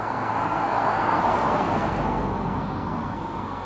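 A motor vehicle passing by on a road, its tyre and engine noise swelling and then fading away.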